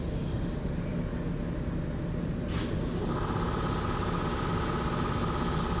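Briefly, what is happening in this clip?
Steady machine hum of a running M&R Gauntlet III automatic screen-printing press and the shop equipment around it, with a couple of light clicks.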